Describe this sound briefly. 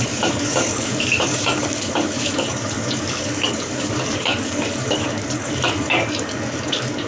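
Garlic cloves sizzling in hot oil in a wok: a steady hiss with irregular crackles and pops, and the occasional scrape of a metal spatula stirring them.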